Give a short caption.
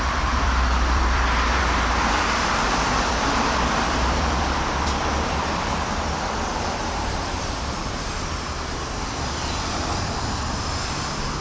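Passing vehicle noise over a steady low rumble.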